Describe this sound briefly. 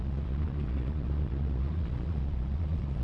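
Harley-Davidson Sportster XL1200R's air-cooled V-twin engine running steadily at cruising speed, mixed with heavy wind rush on the microphone.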